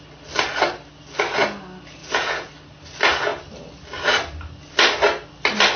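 Kitchen knife rough-chopping scallions on a cutting board: a sharp knock each time the blade hits the board, about one a second at an uneven pace.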